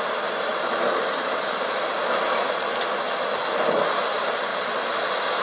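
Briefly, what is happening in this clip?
Sky Bacon Star Factor firework fountain spraying sparks with a steady hiss.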